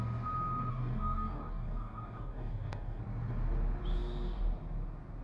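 DongCheng DZZ190 electric core drill running with a steady low drone as its core bit bores into a concrete ceiling, with a sharp click about halfway through.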